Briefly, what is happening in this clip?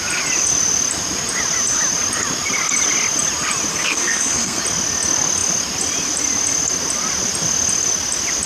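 Open-country ambience: a steady, high-pitched insect chorus pulsing regularly.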